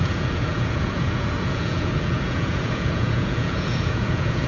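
Steady low hum and air rush inside a stationary car's cabin, from the engine idling and the air conditioning running.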